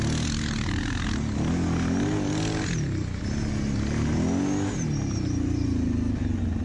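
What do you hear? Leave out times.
Quad (ATV) engine heard from the rider's seat, revving up and falling back again and again as the rider throttles on and off along a dirt trail, over a constant rush of noise.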